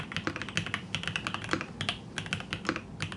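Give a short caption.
Fast, continuous typing on an Endless 80 tenkeyless mechanical keyboard: rapid runs of keystrokes broken by several short pauses.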